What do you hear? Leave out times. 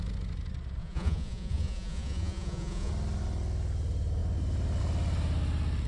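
Harley-Davidson Ultra Limited's V-twin engine running at low speed as the heavy touring bike rides slowly back and forth, its sound rising and falling in pitch and loudness as it passes close by and moves off again several times.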